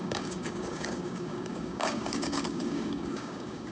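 Cardboard teabag box being torn open along its perforated tear strip: a light click, then about two seconds in a sharp snap as the strip gives, followed by a short rough tearing.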